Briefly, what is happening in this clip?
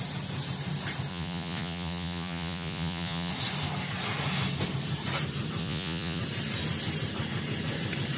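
Oxy-fuel cutting torch hissing steadily as its flame cuts into steel tube.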